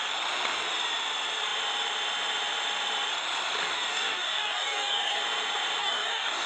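DeWalt DW580EK diamond core drill grinding a core bit dry into stone, a steady loud grind. The motor whine sags in pitch and picks back up about every three seconds as the bit bites.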